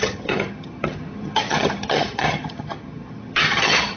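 Hands handling a small metal Pokémon mini tin and foil booster packs: a string of light clicks and clinks, then a short rustle of foil wrapper about three and a half seconds in.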